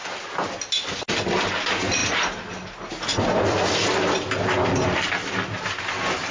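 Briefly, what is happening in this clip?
Cavers crawling over loose stone rubble in a tight cave passage: stones shifting and clattering, with bodies and gear scraping against rock.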